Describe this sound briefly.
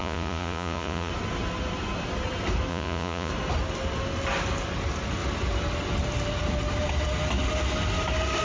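Kintetsu 23000 series Ise-Shima Liner pulling out, its Mitsubishi GTO-thyristor VVVF inverter whining in several tones that rise in pitch as it gathers speed.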